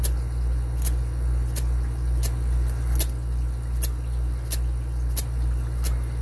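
Sparrows hybrid lock pick zipped out of a small brass five-pin padlock again and again under very light tension: a short, sharp metallic click about every two-thirds of a second as the pick is pulled fast across the pins.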